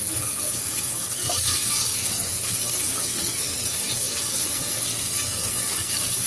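Onion-and-tomato stew base with freshly added raw potato cubes sizzling in a frying pan, a steady hiss.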